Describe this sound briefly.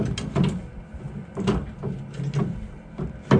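Ford F-150 spare-tire winch being cranked by a long jack rod through the bumper.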